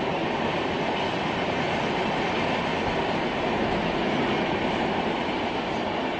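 Passenger train passing, its coaches rolling along the track with a steady rumble and rattle.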